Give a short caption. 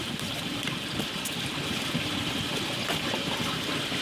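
Open cooking fire of dried corncobs and wood burning with a steady rushing noise and many small scattered crackles and pops.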